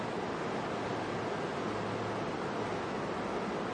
The sound of a roaring waterfall with birds chirping in the background